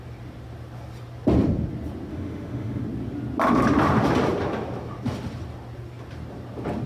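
Ten-pin bowling: a sharp thud as the ball lands on the lane, then about two seconds later the loud crash of the ball hitting the pins, rattling and dying away over a second or so, with a couple of lighter knocks after. A low steady hum lies under it all.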